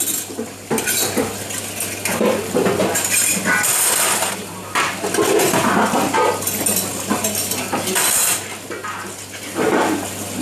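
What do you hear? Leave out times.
Metal cutlery, trays and dishes clattering and clinking as they are handled and washed, in irregular bursts of knocks and rattles.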